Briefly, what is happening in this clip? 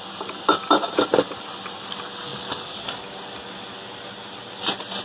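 Handling noises on a tabletop: scattered light clicks, taps and rustles.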